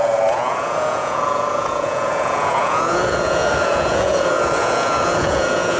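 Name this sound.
hand mixer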